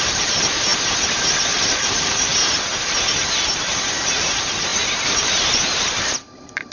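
Black & Decker electric hand mixer running steadily with a high whine, its beaters whipping batter in a stainless steel bowl. It is switched off about six seconds in, followed by a few light clicks and knocks.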